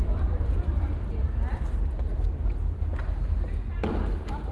Aarau, Townhall, Schweiz - Rathaus
The automatic door of the townhall, a dialogue inside, silence.